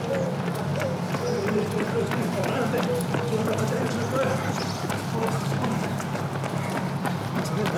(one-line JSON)
{"title": "Rijeka, HomoSiTeć 2010", "description": "Homo Si Teć 2010, international half marathon and other ppls race discipline", "latitude": "45.33", "longitude": "14.42", "altitude": "7", "timezone": "Europe/Berlin"}